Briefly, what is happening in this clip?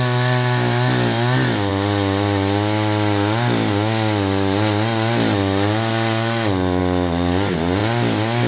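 Vintage Pioneer P41 66 cc two-stroke chainsaw running.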